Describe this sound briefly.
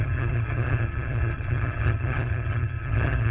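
Ultralight aircraft's engine and propeller running steadily in flight, a constant drone heard from inside the cockpit.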